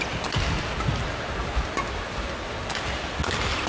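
Badminton rally: faint, sharp pops of rackets hitting the shuttlecock, mixed with players' footfalls on the court, scattered at irregular intervals with the loudest strike about three seconds in.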